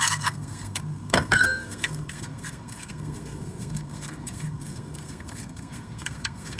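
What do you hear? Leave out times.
Wrench and metal fittings clinking as the oil-pan drain plug is worked loose.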